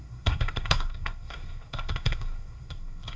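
Typing on a computer keyboard: several short runs of key clicks with brief pauses between them, over a low steady hum.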